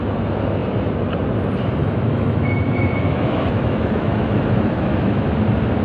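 Heavy truck hauling a shipping container driving past, a steady low engine and road rumble that grows slightly louder, with a short hiss near the end.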